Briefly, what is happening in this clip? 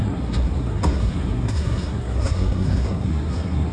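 Steady low background rumble, with a few sharp metallic clicks and clinks as a long-handled iron ladle scoops glowing charcoal and drops it onto the pot lids.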